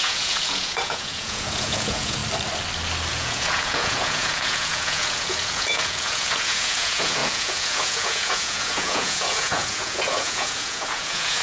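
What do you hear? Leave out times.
Chicken frying in oil in a steel wok, a steady sizzle, with a metal wok spatula repeatedly scraping and clanking against the pan as it is stir-fried.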